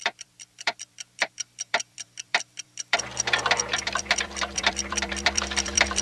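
Clock ticking, about four quick ticks a second, alternating stronger and weaker. About three seconds in a steady low hum comes in under the ticking.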